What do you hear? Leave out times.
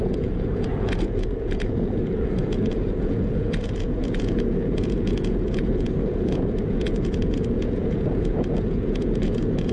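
Steady wind rush on the microphone of a camera riding on a moving bicycle, with tyre rumble on pavement and frequent small clicks and rattles from bumps in the path.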